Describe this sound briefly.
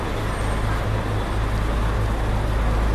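Road traffic on a busy street.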